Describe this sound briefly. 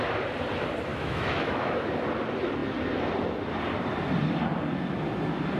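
Boeing 737's jet engines at takeoff thrust during the takeoff roll.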